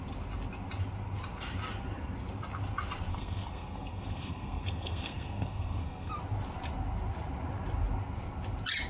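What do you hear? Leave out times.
Budgerigar husking seed at a cage feeder: faint, scattered small clicks.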